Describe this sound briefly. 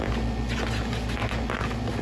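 Page of a picture book being turned.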